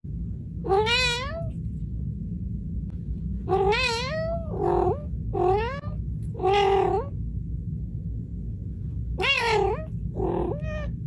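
A cat meowing about eight times in three short runs. Some meows are drawn out, with a wavering pitch. A steady low background hum runs underneath.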